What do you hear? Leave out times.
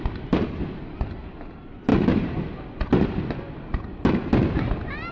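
Fireworks display.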